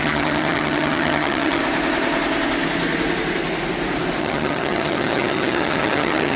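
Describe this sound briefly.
FUWEI four-head commercial embroidery machine running, all four heads stitching at once in a steady, rapid mechanical clatter.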